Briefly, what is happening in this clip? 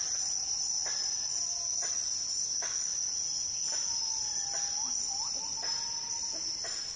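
Steady, loud, high-pitched buzzing of a tropical rainforest insect chorus.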